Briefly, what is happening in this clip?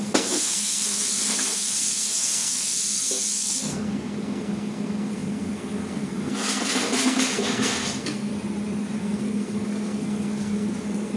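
A ladle stirring and knocking lightly in a steel cooking pot over a steady low hum.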